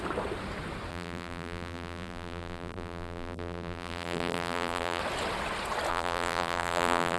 Soundscapes > Nature
Calm Sea Waves2- Japan - Binaural
Recorded waves on a beach in a small quiet town in Japan. Recorded with: Zoom H5 Soundman OKM2 Classic
water, beach, waves, japan, binaural, field-recording